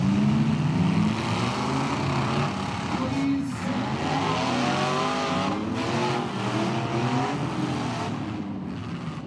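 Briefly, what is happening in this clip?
Several demolition-derby pickup trucks' engines revving hard together, their pitch rising and falling as they accelerate and back off.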